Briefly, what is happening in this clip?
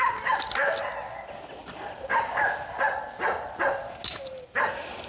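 A dog barking and whining in short repeated calls.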